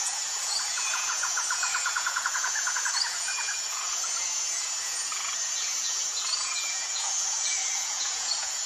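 Outdoor ambience: a steady high insect-like drone and hiss, with a bird's rapid trill of repeated notes lasting about two seconds near the start, then scattered short chirps.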